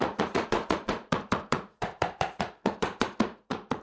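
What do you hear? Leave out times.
Rubber mallet hammering a wooden bracket's top board down onto its glued spacer pieces.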